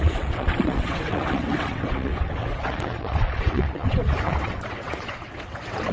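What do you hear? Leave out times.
Muddy river water splashing and sloshing as men wade through it and beat the surface to drive fish upstream toward a net.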